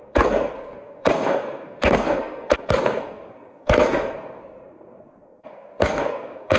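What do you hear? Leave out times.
Rapid shotgun fire.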